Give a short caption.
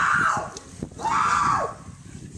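A young man screaming.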